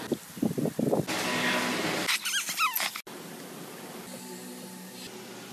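Sound from a string of one-second phone video clips cut back to back, changing abruptly every second or so. There are a few loud short bursts, then a noisy stretch, then a short wavering high whine, and after a sudden cut a steady low hum for the last few seconds.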